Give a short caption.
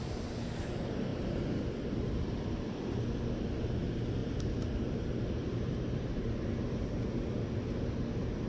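Steady roar of water pouring through a dam's open spillway gates into the river below, heaviest in the low rumble.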